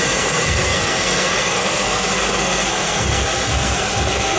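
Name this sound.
room tone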